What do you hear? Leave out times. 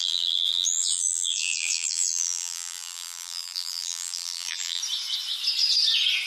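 Songbirds calling: high-pitched chirps and fast, buzzy trills in overlapping phrases.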